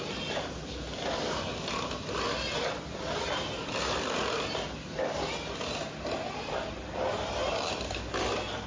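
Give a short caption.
Plastic toy car pushed back and forth across a tiled floor, its wheels and gear mechanism rattling in uneven spells.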